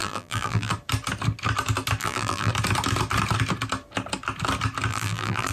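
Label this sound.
mechanical keyboard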